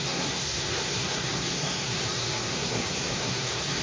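Pot of pork and eggs boiling in coconut water, giving a steady, even hiss.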